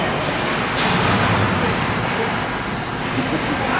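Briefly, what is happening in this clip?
Ice hockey game in play in an indoor rink: a steady wash of skating and play noise.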